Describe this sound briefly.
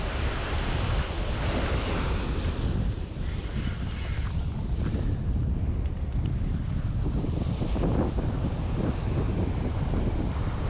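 Wind buffeting the microphone with a steady low rumble, over ocean surf washing up onto a sand beach.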